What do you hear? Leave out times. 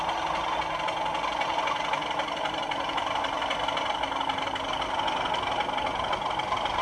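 Model Class 37 diesel locomotive's DCC sound decoder playing diesel engine sound through its small onboard speaker as the train runs past.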